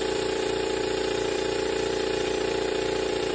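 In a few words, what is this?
air compressor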